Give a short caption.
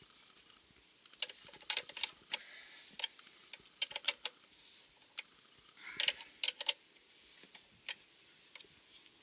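A wrench tightening the nut on a car battery's negative terminal clamp as the cable is reconnected: scattered sharp metallic clicks and taps, with a few short scraping bursts.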